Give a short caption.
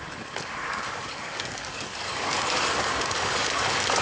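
Wind buffeting the microphone and tyre noise on asphalt from a recumbent cargo bike and its trailer rolling at speed, with a busy rattle of small clicks.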